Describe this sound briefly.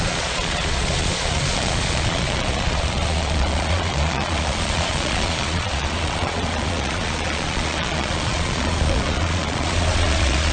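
Heavy rain pouring down and floodwater rushing through a flooded street: a steady rushing noise, with a deep rumble underneath that swells and fades.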